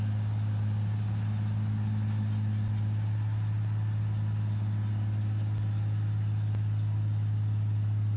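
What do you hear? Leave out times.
Diesel engine of a 1545 combine harvester running steadily as the tracked machine crawls through a muddy rice paddy: a constant deep engine drone.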